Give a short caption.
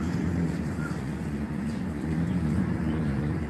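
Outdoor ambience: a steady low rumble.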